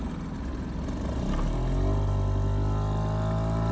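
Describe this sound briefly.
Small outboard motor pushing a boat at trolling speed.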